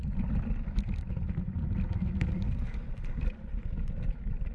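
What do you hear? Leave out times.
Mountain bike riding down a snow-covered trail, heard from a camera mounted on the bike: a loud, steady low rumble with frequent clicks and knocks as the bike rattles over the bumpy ground.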